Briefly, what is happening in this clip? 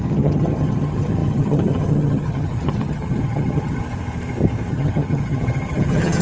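Golf cart rolling along a concrete cart path.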